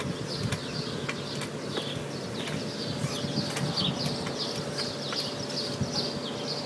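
Trampoline springs squeaking in a quick, steady rhythm, about three squeaks a second, as a child bounces on the mat, with scattered sharp clicks.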